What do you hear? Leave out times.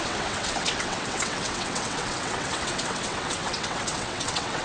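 Heavy rain from a hurricane's outer band falling steadily, with many sharp drop hits close by.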